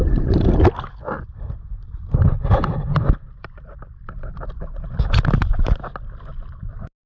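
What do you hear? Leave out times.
Water rushing and gurgling, muffled as heard through an action camera held underwater.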